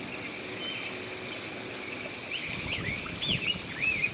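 Wild birds calling: a quick run of high chirps about a second in, then several short whistled notes in the second half, over a steady outdoor background hiss. Low rustling and knocks come in about halfway.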